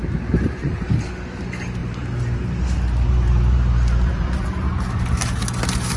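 A steady low motor hum, louder through the middle, with a few knocks in the first second. Near the end, plastic stretch wrap crinkles as it is pulled back by hand.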